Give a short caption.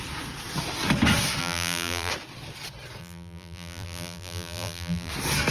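A cloth rubbing and wiping the inside walls of a microwave whose grime has been loosened by steam, in uneven strokes that come and go.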